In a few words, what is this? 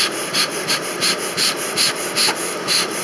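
hive tool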